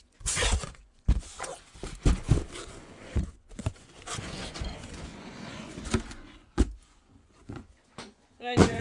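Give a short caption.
Trading-card case packaging being handled and opened.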